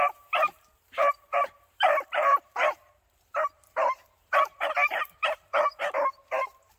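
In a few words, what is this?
dog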